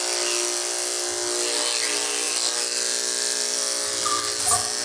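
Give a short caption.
Electric dog grooming clippers running with a steady hum as they are worked over a Schnauzer puppy's head and face.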